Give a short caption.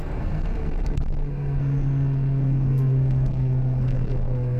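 Honda Civic's four-cylinder engine through a straight-through exhaust with the rear silencer removed, heard from inside the cabin. It revs up through the gears.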